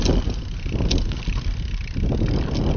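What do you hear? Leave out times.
Mountain bike ridden over a stony trail.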